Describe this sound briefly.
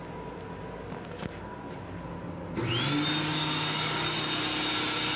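Water runs briefly from the faucet of an M7 railcar restroom's combined dryer, faucet and soap unit.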